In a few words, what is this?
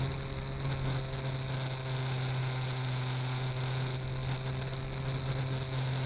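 aircraft motor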